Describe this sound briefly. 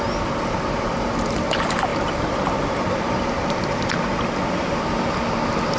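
Water sloshing and gurgling around a stand-up paddle board as it is paddled along, with several sharp splashes and drips from the paddle.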